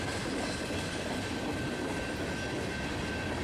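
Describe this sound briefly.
Freight train cars rolling past steadily, wheels clicking over rail joints at a slow, even rhythm. A steady, high wheel squeal rings over the rumble throughout.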